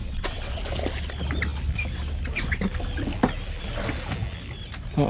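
Boat engine running with a low, steady rumble, over scattered light clicks and rattles from a spinning reel being worked against a hooked fish.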